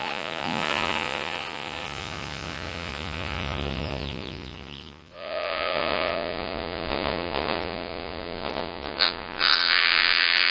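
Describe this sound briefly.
A low rumble.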